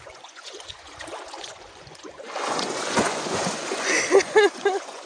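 Seawater splashing and sloshing close by as people swim, coming in loud about halfway through, with a voice near the end.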